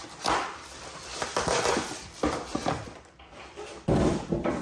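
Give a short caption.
Polystyrene foam packing blocks being pulled off an espresso machine wrapped in a plastic bag: a series of sharp knocks and rustles.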